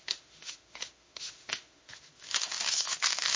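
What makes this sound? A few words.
card pack wrapper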